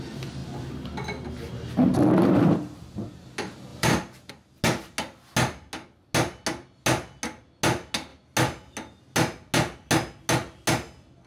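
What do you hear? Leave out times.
Hammer blows on a steel pipe held against a shock absorber clamped in a vise.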